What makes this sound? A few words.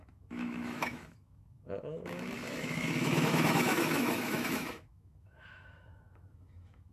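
hole saw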